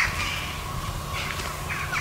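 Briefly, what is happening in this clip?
A crow cawing.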